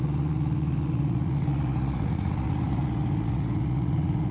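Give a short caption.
Twin-turbo 427 cubic-inch Dart LS V8 in a Camaro holding a steady highway cruise, heard from inside the cabin with a window open.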